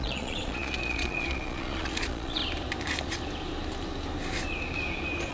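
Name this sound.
bird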